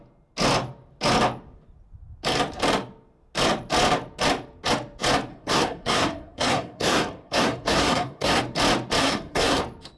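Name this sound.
impact driver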